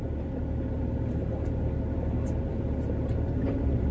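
Steady low rumble and hum of a stationary car's engine and air conditioning, heard inside the cabin. A couple of faint clicks near the end.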